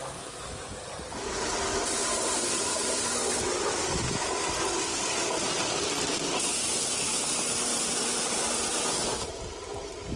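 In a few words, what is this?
model steam locomotive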